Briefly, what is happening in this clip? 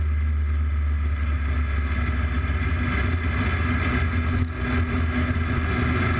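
Motorcycle engine running at a steady cruise, heard from on board, its pitch holding level.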